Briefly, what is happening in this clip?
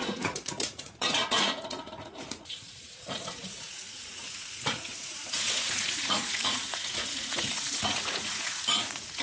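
Stir-frying in a black iron wok: hot oil sizzling loudly while a metal spatula scrapes and knocks against the pan.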